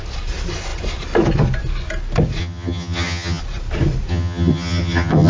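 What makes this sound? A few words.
hand tools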